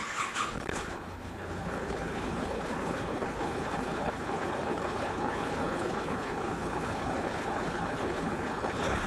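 Nissan ZD30 DI 3.0-litre four-cylinder turbo diesel cranking briefly and catching within about a second, then idling steadily. The engine note swells briefly near the end.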